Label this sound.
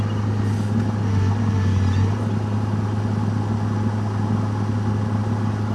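engine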